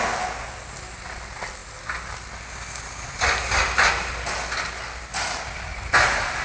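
Wind rumbling on the microphone, with several short bursts of crackling noise, the loudest at the very start and about six seconds in.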